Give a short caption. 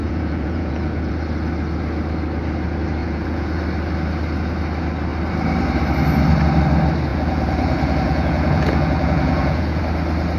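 Wheel loader's diesel engine running steadily.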